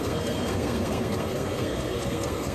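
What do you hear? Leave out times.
Steady roar of a high-pressure gas burner under a steel frying pan, with oil bubbling and sizzling in the pan.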